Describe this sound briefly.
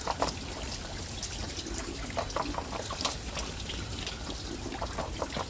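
Water wheel turning, water trickling and pouring off it in a steady stream.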